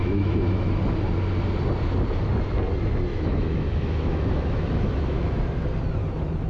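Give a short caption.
Motorcycle running at road speed: a steady engine drone with wind rushing over the microphone.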